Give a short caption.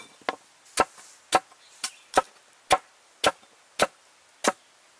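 A large cleaver-like knife chopping a carrot into rounds on a thick wooden table, each stroke a sharp knock of the blade on the wood.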